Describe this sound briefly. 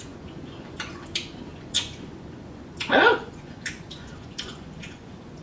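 Close-miked wet eating of juicy cantaloupe slices: irregular bites, chewing smacks and slurps.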